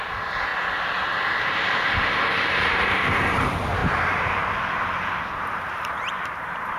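An aircraft passing over: a rushing engine noise that swells to its loudest about halfway through, then eases off.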